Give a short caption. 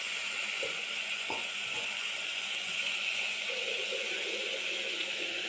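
Steady hiss of diced potatoes and green peas sautéing in a pressure cooker.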